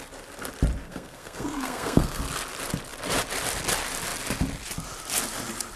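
Clear plastic wrapping crinkling and rustling as a packaged resin 3D printer is handled and unwrapped, with a few dull knocks as the machine is shifted on the table.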